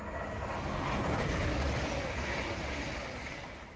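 Diesel multiple unit train passing through the station at speed: a rumble and rush of wheel and air noise that swells to a peak about one and a half seconds in, then fades as it goes by.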